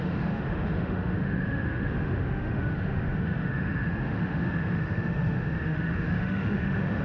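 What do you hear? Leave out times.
Ski-Doo snowmobile running steadily at trail speed.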